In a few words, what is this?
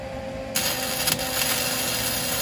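welder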